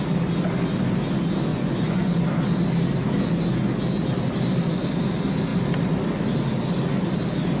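Steady low background hum with a faint high hiss that comes and goes, and a couple of sharp clicks, the clearer one near the end.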